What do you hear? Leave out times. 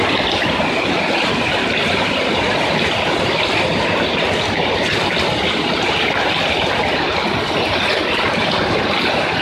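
Rushing floodwater.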